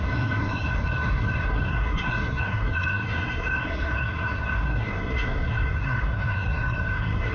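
Distant Norfolk Southern freight locomotive horn held on one steady chord of several notes, over a low steady rumble from the approaching train.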